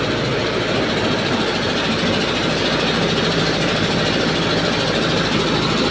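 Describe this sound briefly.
Small rice mill running under load: a Mitsubishi 4DR5 four-cylinder diesel driving a rubber-roll huller, bucket elevator and shaking screen tray, making a loud, steady mechanical noise.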